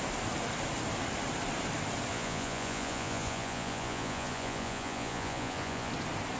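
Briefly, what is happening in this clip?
Heavy tropical downpour: a dense, steady hiss of rain falling hard, with no let-up.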